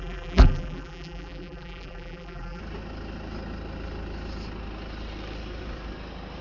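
Mercedes C220 CDI four-cylinder diesel engine idling steadily, a low hum. A single sharp knock stands out about half a second in.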